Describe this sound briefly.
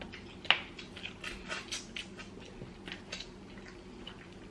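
Close-up eating of boiled blue crab: shell being picked and pulled apart and wet chewing, heard as an irregular scatter of small sharp clicks and squishes, two of them louder than the rest.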